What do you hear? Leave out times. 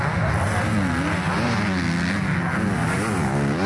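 Several 450cc motocross bikes racing past, their engines revving up and down through the gears in overlapping rising and falling pitches.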